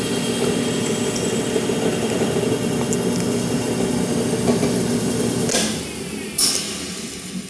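Delta 18-900L drill press running steadily with a 9/32-inch bit that has been boring out a 1/4-inch air fitting. About five and a half seconds in there are two sharp clicks, and the motor then winds down.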